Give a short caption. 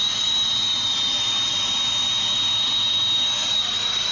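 Air-acetylene brazing torch flame burning steadily at a copper joint.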